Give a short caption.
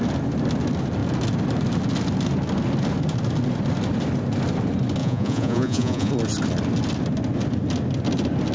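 1898 Brownell streetcar running along its track: a steady rumble of the moving car, with frequent short clicks and rattles.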